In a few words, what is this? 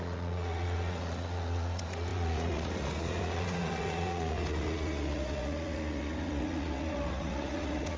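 vehicle engine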